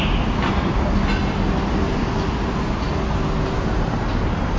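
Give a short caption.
City street traffic noise: a steady low rumble of passing cars.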